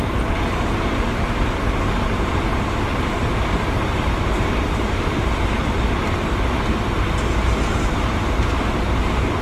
Hirtenstraße, München, Deutschland - from the balcony, at night, in the street cars are unloaded from a transporter